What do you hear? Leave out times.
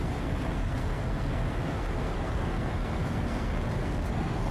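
Steady road noise heard from inside a moving vehicle's cabin: a continuous low rumble of engine and tyres on the road with wind noise, loud and unchanging.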